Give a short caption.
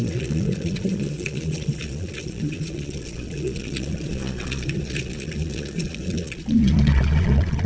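Muffled underwater sound of scuba divers' regulators and exhaled bubbles, a steady low wash with scattered bubbling clicks.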